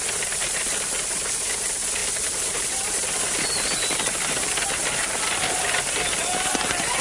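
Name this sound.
gunshot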